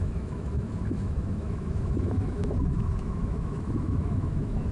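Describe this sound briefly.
Steady low outdoor rumble with wind buffeting the microphone, rising and falling slightly in level.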